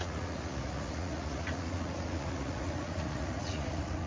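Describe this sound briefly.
Engine of a 2009 Hummer H3T, a 3.7-litre inline five, idling with a steady low hum, with a few faint ticks over it.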